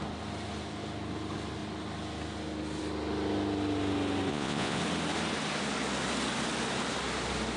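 A boat's 150 hp outboard motor running steadily at cruising speed, a droning hum heard from inside the cabin. About four seconds in, the rush of the churning wake and wind comes up louder over the engine.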